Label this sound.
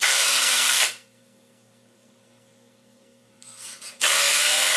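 power drill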